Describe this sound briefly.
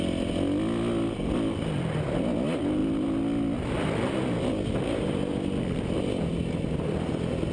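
Yamaha YZ250F four-stroke motocross bike engine revving hard, its pitch climbing and dropping again and again as the rider accelerates, shifts and backs off through turns.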